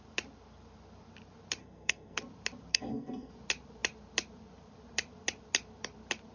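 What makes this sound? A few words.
flint and steel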